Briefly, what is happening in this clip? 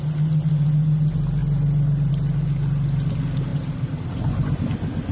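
Toyota Land Cruiser FZJ71's engine running under load as the truck wades through deep water, a steady drone.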